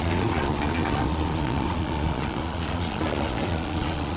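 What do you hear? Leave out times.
Komatsu PC200 hydraulic excavator running close by.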